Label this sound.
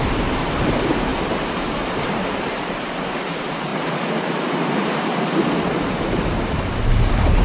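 sea waves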